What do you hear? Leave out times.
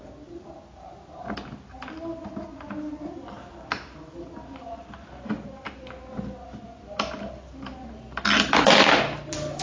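Light clicks and taps of a hex key working the screws of a Voltz EV1's plastic front panel.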